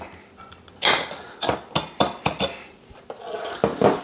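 A glass tumbler and a small ceramic plate clinking and tapping against each other and the countertop. A sharp clink comes about a second in, followed by a quick run of lighter taps and a few more near the end as the glass is set down.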